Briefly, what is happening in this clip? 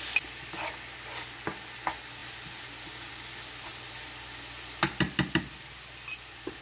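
Minced garlic sizzling in hot oil in a nonstick frying pan. The sizzle surges loudly as the fish sauce glaze is poured in.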